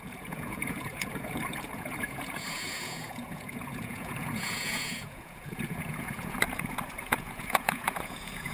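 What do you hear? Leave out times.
Scuba regulator breathing heard underwater.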